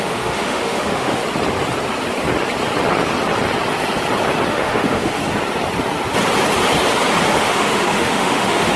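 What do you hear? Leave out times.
Heavy storm rain pouring down, a loud, steady rushing hiss.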